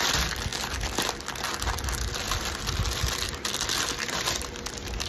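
Crinkly wrapping crackling and rustling as it is pulled off a bundle of diamond-painting drill bags by hand.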